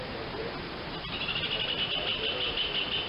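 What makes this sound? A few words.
animal call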